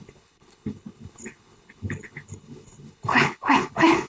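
A dog barking three times in quick succession near the end. Before that, only faint scattered ticks and taps.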